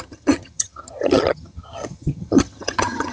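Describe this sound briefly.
A person eating close to the microphone, chewing kimchi and nurungji with many quick crisp crunches and a few short pauses between mouthfuls.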